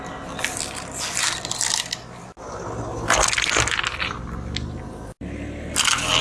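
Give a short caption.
A car tyre rolling over and crushing a run of plastic toys and small objects one after another.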